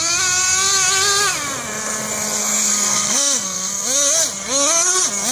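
Small nitro engine of an RC buggy revving. Its high-pitched note holds high for about two seconds, drops to a lower steady note, then rises and falls in quick repeated throttle blips through the second half, with a high hiss over it.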